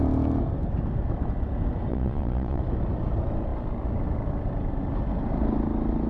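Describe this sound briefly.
Dirt bike engine running while riding a sandy trail, its note rising several times as the throttle opens, over a heavy low rumble of wind on the microphone.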